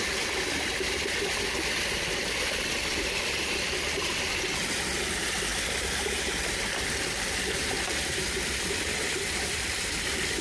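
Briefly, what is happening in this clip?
Steady rush of water from a small homemade dredge, its 12 V 1100 gph bilge pump driving water through a venturi nozzle and out of the outlet.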